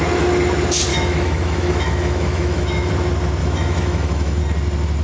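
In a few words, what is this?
passenger train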